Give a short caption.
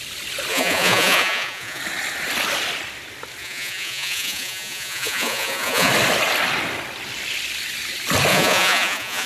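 Small waves of a calm sea washing onto a pebble beach.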